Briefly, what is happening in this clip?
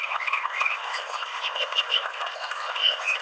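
Songbird recording, played as a lure for orange-headed thrushes: many quick whistles, chirps and short warbled glides over a dense, continuous chattering hiss.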